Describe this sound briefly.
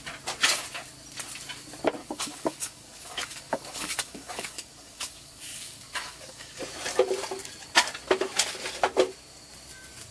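Irregular clatter of pots, dishes and utensils: scattered sharp clinks and knocks.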